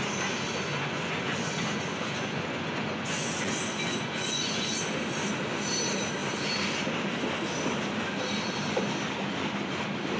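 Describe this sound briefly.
Loaded coal hopper cars of a slow freight train rolling past: a steady rumble with repeated clacking of wheels over the rail joints.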